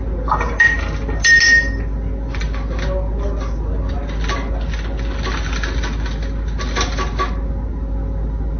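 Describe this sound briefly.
A few sharp clinks of a paintbrush against a container, two of them ringing briefly.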